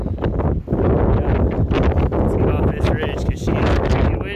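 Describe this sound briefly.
Strong wind buffeting the microphone, a loud, continuous low rumble that mostly drowns out a man's voice.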